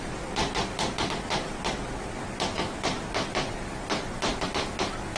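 Stylus tip tapping and clicking on the glass of an interactive whiteboard during handwriting: a quick, irregular run of sharp taps, several a second.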